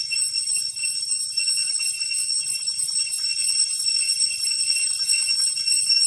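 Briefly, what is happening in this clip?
Steady, high-pitched drone of an insect chorus, several constant tones with a fast pulsing at the top, with a few brief faint clicks or rustles.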